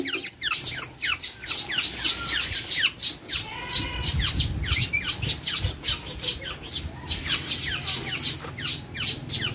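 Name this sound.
oriole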